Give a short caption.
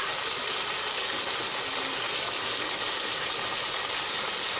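Pieces of sea fish frying in hot oil in a steel wok, a steady sizzle that eases slightly over time.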